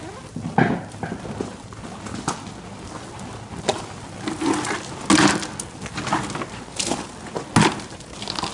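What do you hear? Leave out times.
A fire crackling and popping irregularly over a low hiss, with a few sharp knocks.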